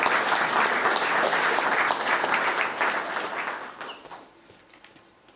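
Audience applauding, many hands clapping together, dying away about four seconds in.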